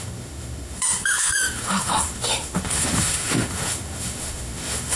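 Small long-haired dog giving a quick run of four high yaps about a second in, then softer rustling and crackling as it plays in torn wrapping paper.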